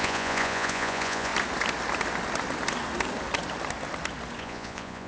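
Audience applause, a dense patter of clapping that thins out and fades toward the end, leaving a few separate claps.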